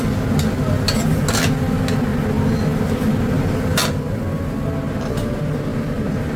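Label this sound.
tongs and pan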